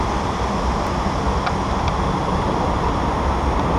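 Steady hiss and low rumble of wind on a helmet-mounted GoPro's microphone, with a few faint clicks.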